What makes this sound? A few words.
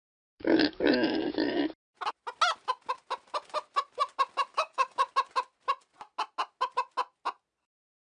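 animal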